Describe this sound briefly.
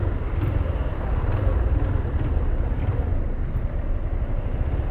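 Yamaha Fazer 250 motorcycle engine running steadily at low speed while filtering between stopped cars, with a strong low rumble and surrounding traffic noise.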